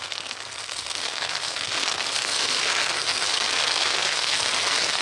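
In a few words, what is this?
fireworks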